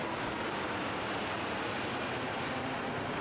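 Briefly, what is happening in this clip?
Airbus A380's four turbofan engines at takeoff power as the airliner climbs away just after passing overhead: a steady, dense rush of jet noise with no distinct whine.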